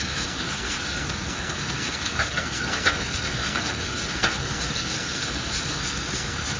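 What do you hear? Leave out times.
Fiber laser cutter cutting thin stainless steel sheet: a steady hiss of cutting gas from the nozzle, broken by many short clicks as the head works through the pattern.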